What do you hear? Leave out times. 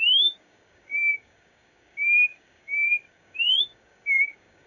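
Orange-backed troupial (João-pinto) singing.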